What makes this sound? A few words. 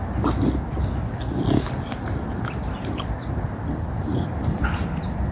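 dog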